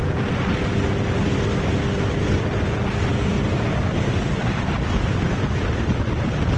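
Steady wind rushing over the microphone of a camera on a motorcycle riding at highway speed, with the motorcycle's engine running under it. A faint engine hum shows through in the first half and fades about halfway.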